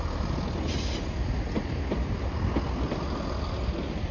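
Diesel multiple-unit train moving along the platform: a low engine rumble with wheels clicking irregularly over the rail joints, and a brief hiss about a second in.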